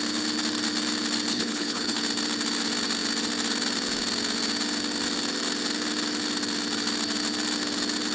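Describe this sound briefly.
FPV quadcopter's brushless electric motors and propellers running at a steady speed, heard up close from on the frame: a loud, even buzz with a high whine on top.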